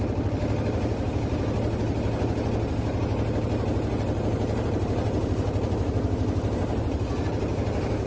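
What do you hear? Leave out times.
Boat engine running steadily, a low, even drone that holds without change.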